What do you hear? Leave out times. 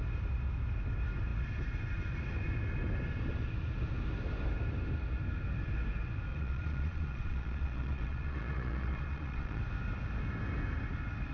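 1976 Suzuki GT185's two-stroke twin engine running on the move, its note holding fairly steady, over a heavy low rumble of wind noise.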